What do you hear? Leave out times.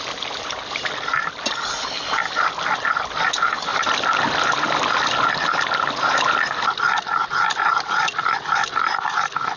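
Spices being ground on a flat stone slab with a stone muller (sil-nora).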